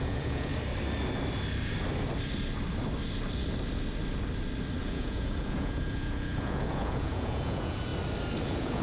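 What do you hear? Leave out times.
Honda CBR250R's single-cylinder engine running under way, its pitch rising and falling as the rider works the throttle, over a steady rush of riding noise.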